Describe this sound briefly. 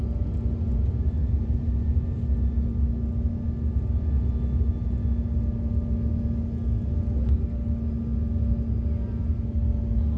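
Jet airliner cabin noise in flight.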